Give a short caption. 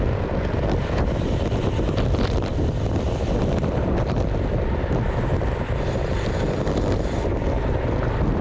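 Steady wind rush buffeting a bike-mounted action camera's microphone while riding at speed on a road bike in a group of cyclists.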